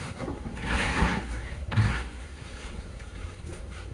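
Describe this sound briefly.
Hand tools scraping and knocking on a soil and gravel bed.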